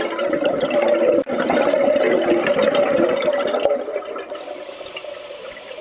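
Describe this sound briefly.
Scuba diver breathing underwater through a regulator.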